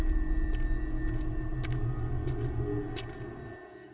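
A loud, steady low rumble with a thin steady high tone and scattered faint clicks, fading away over the last second.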